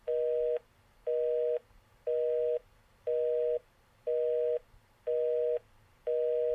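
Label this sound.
busy signal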